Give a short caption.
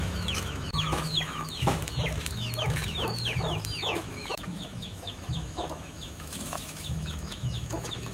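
Chickens in the background.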